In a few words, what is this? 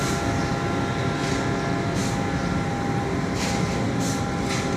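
machinery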